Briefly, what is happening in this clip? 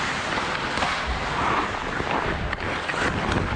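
Ice skates scraping and gliding on rink ice, with wind rushing over the microphone and a few sharp clicks of a hockey stick handling the puck.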